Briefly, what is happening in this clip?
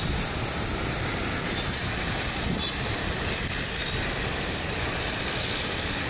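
Steady road traffic rumble.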